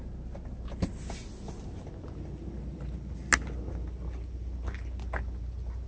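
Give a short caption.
A dog panting after exertion, tired out, over a low steady hum, with a few sharp clicks.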